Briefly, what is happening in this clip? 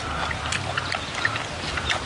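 Backyard ambience with chickens clucking faintly, over scattered sharp clicks and ticks at irregular intervals.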